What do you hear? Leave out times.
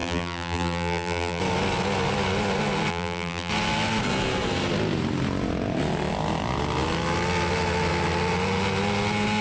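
A 450cc outlaw kart's single-cylinder engine, heard from on board, running at racing speed.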